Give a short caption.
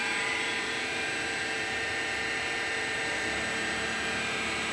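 Semco VMC 1000 milling machine's spindle motor running up with a rising whine, running steadily.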